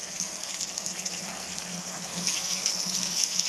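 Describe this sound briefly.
Storm rain falling steadily on clay tile roofs, with water running off the gutters.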